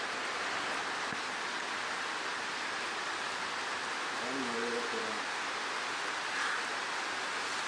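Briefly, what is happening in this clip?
Steady hiss of rain falling.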